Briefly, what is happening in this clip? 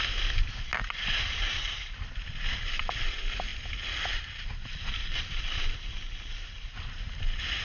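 Skis scraping and carving across packed snow through a series of turns, the hiss swelling and fading with each turn, with occasional sharp clicks and a low wind rumble on the microphone.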